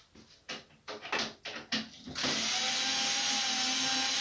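A few light knocks, then about two and a half seconds in an electric screwdriver with a 4 mm hex bit starts running steadily, tightening a bolt in the wooden cot frame.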